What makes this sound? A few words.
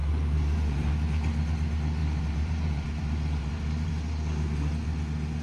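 excavator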